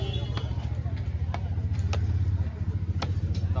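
A large knife chopping fish on a wooden log block: a few sharp knocks, unevenly spaced, over a steady low drone.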